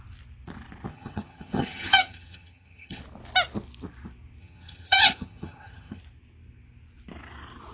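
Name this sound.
squeaky toy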